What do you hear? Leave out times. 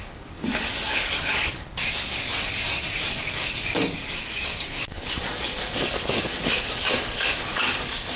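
Wooden float scraping over fresh calfitice render (earth, lime, fibre and a little cement) in repeated strokes, smoothing it flat and spreading the excess into the gaps.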